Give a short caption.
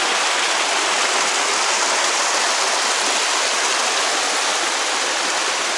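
A small waterfall: water rushing and splashing steadily down a steep rock chute.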